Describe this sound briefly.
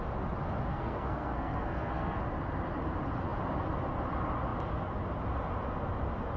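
Continuous traffic noise from a distant busy motorway: a steady wash of tyre and engine noise that swells and eases as vehicles pass.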